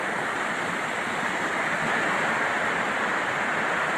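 Small waterfall pouring down over rocks: a steady, even rush of falling and splashing water.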